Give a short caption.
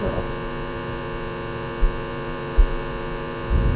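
Steady electrical mains hum from the sound system.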